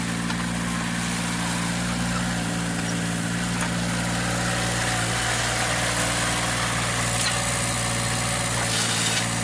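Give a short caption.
Engine sound of a diesel excavator idling steadily, the sound given to a toy mini-excavator.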